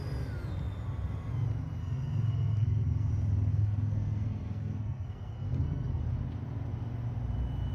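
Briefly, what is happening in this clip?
Electric ducted fan of a model jet running at low throttle as it taxis, a thin high whine over a heavy low rumble.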